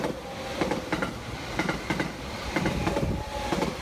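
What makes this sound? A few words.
train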